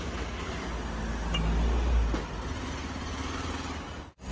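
Hero XPulse 200's single-cylinder engine running as the bike is ridden slowly, briefly getting louder about two seconds in.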